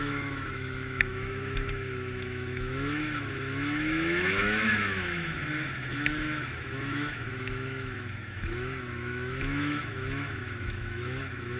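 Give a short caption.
Arctic Cat snowmobile engine running under throttle, its pitch rising and falling as the rider works the throttle.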